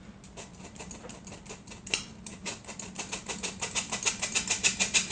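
Fork tapping rapidly and steadily against a metal flour sieve to shake flour through, starting faint and getting louder as it goes.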